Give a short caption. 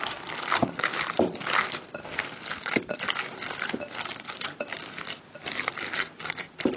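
Bare hands kneading raw minced meat mixed with grated onion, herbs, spices and a little oil in a glass bowl: an irregular run of soft wet squishes and crackles.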